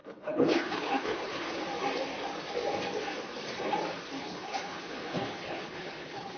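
Rushing water starting suddenly about half a second in, with a faint steady whine in it, running for several seconds and then tailing off.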